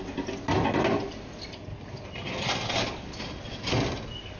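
Brass clock movement parts being set into a metal dish of clean water: a few separate clinks and knocks of metal on metal with small splashes, the loudest about four seconds in.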